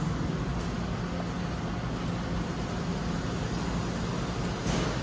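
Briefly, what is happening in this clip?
Steady low hum over a constant rush of background noise, with no distinct events.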